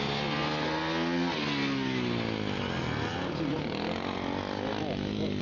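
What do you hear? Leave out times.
Yamaha WR450F's 450 cc single-cylinder four-stroke engine revving up and down over and over as the motorcycle accelerates and brakes through tight turns.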